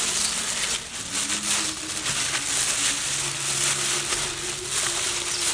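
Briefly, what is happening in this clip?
A plastic bag worn over a hand crinkles and rustles as it kneads and squeezes floured, sauced pork ribs on a metal tray, in a steady run of small crackles.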